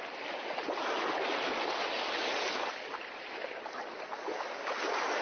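Sea waves washing on a shore: a rushing surf that swells and ebbs, falls away abruptly a little past two and a half seconds in, then builds again.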